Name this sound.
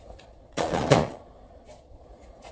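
tools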